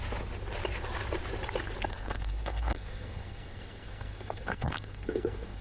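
A person drinking water from a glass, close to the microphone. Faint mouth clicks and small sounds come first, then two sharp swallowing gulps about half a second apart near the end.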